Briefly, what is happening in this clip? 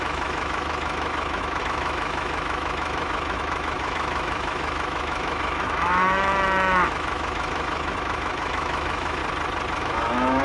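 Tractor engine running steadily.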